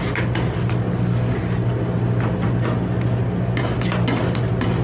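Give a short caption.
Two metal spatulas chopping and scraping on a chilled steel rolled-ice-cream pan, working crushed Pringles into the cream base: rapid, irregular metal clinks and scrapes over a steady low hum.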